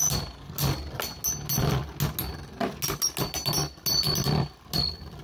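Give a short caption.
Three Metal Fight Beyblade spinning tops whirling in a plastic stadium, their metal wheels knocking together in many irregular sharp clacks, with a faint high whine from their spin.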